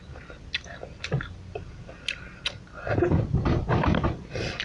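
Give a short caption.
A person chewing and biting food close to the microphone.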